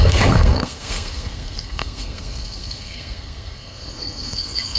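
About a second of loud, low rustling and bumping close to the microphone, then faint outdoor background with scattered small ticks and a thin, high-pitched chirp that holds for about a second and a half near the end.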